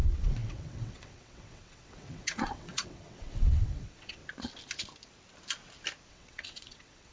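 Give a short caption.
Scattered small clicks and rustles of wiring being handled as harness connectors are pushed onto an HEI distributor, with a few dull low thumps.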